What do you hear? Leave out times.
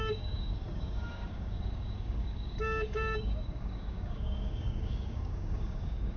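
Steady low road and engine rumble of a moving taxi, heard from inside the cabin.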